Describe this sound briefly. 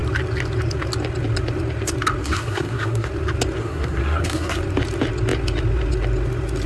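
Close-up biting and chewing of school chalk: many sharp, irregular crunches and crumbly clicks over a steady low drone.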